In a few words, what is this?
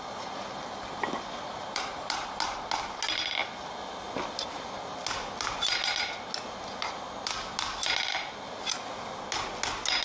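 hammer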